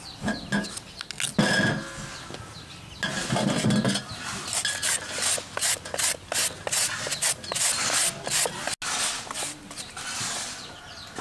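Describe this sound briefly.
Papaya being shredded on a flat metal hand grater.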